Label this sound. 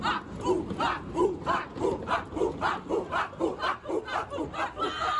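group chant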